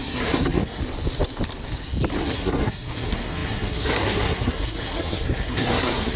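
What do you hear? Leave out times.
Mountain bike ridden fast down a dirt singletrack, heard from a chest-mounted camera: wind buffeting the microphone over tyre noise and the knocking and rattling of the bike over the rough trail.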